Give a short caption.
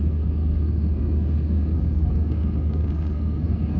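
Airbus A320ceo cabin noise during the climb after takeoff, heard from a window seat over the wing: a steady deep drone of the engines and rushing air, with faint steady whining tones above it.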